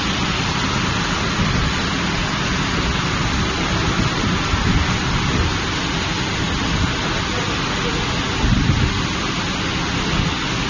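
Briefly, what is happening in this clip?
Automated shrink-wrap packing machine and its heat-shrink tunnel running: a steady hiss with a low rumble underneath that swells briefly now and then.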